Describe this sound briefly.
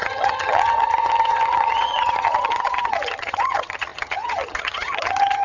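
Audience applauding and cheering.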